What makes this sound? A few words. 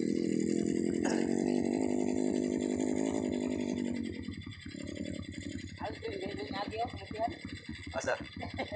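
motorcycle engine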